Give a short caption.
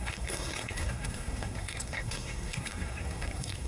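A person chewing food close to the microphone: scattered short mouth clicks and smacks.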